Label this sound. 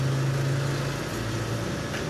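fuser unit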